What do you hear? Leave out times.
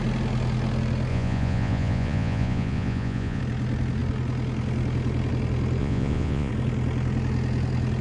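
Kubota U55-5 mini excavator's diesel engine idling steadily, a replacement engine fitted this year.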